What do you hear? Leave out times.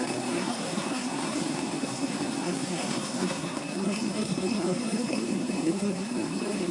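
Airliner ground noise at the gate: a steady rumbling hum with several thin, high whining tones above it.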